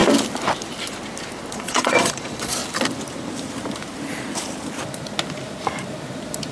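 Split firewood logs being shoved and dropped into a wood fire's firebox: a short wooden clatter at the start and a sharp wooden knock about one and a half seconds in. After that, scattered light pops and ticks.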